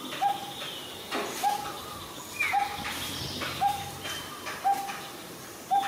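A bird repeating a single short, clear note about once a second, faint and evenly spaced.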